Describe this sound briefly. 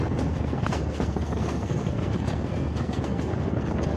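Passenger train running along the track, heard from on board: a steady, loud rumble of the carriages with wind buffeting the microphone.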